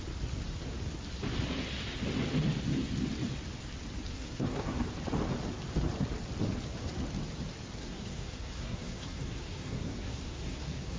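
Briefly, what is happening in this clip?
Steady rain with rumbles of thunder.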